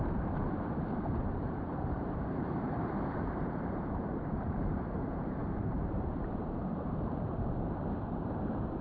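Wind buffeting the microphone over waves breaking and washing up a beach: a steady, loud rumble without breaks.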